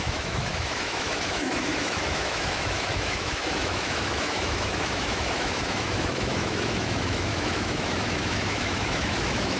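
Heavy rain falling in a steady, even hiss, with a brief louder burst about two seconds in.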